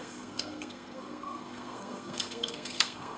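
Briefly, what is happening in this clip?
Water sloshing and dripping in a steel pot of ice water as hands rub the skin off boiled octopus legs, with a few short splashes over a faint steady hum.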